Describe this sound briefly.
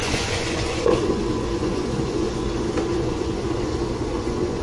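Chopped okra frying in hot oil in a non-stick pan.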